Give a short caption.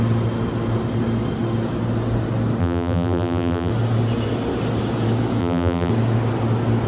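Keihan 13000 series electric train, with IGBT-VVVF drive, rolling slowly alongside the platform as it brakes to a stop.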